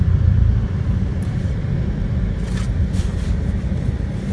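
Car cabin rumble of engine and road noise while creeping in slow traffic: a steady low rumble with a few brief, faint hisses.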